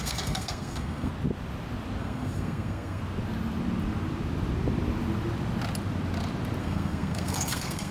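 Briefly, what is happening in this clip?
Harley-Davidson Panhead V-twin engine running at a steady idle, with a few sharp metallic clicks and rattles scattered through.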